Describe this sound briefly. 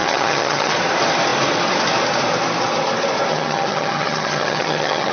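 Tri-ang model train running around the layout: a steady whirring rumble of the small motor and the wheels on the track.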